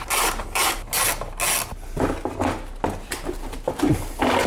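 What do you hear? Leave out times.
A thin embossed-metal underbody heat shield being worked loose and pulled down from a car's floor pan. It gives a run of short rasping scrapes.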